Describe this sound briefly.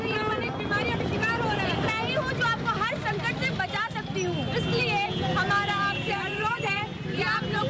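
Several voices calling out together, overlapping, in the manner of street-play performers delivering slogans.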